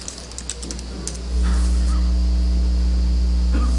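A few light keyboard typing clicks in the first second or so. About one and a half seconds in, a steady low electrical hum starts and holds, louder than the clicks.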